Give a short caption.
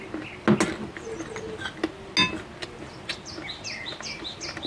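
Birds chirping in repeated runs of quick high notes, with a metal spoon clinking sharply against a glass cup a few times.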